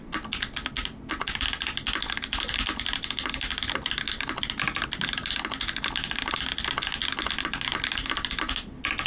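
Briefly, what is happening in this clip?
Typing on a Scarlet TKL custom mechanical keyboard with oiled Pewter switches in a top-mounted aluminium full plate: a continuous run of keystroke clacks.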